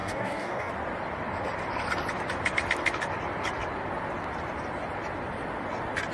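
Steady outdoor background noise with scattered short, high ticks, a quick run of them about two and a half seconds in and another pair near the end.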